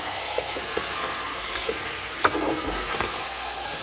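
Mutton pieces frying in hot ghee in a karahi, a steady sizzle, with a few sharp knocks of a spoon against the pan as the meat is stirred.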